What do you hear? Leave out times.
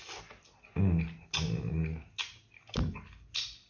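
Close-up eating sounds of shrimp being peeled and eaten.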